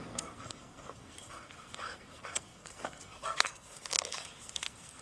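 A pit bull chewing raw chicken, with irregular sharp crunching clicks from its jaws.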